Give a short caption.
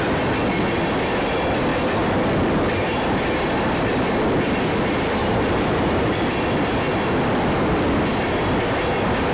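Union Pacific manifest freight train's cars, covered hoppers and tank cars, rolling steadily past close by, the wheels clattering over the track, with a thin, faint wheel squeal.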